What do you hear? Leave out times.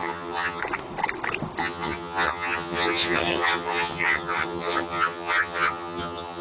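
A dog chewing and mouthing: irregular, quiet clicks and crunches.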